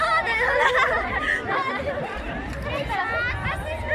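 Crowd chatter: several people talking at once, overlapping voices with no one voice standing out, loudest in the first second or so.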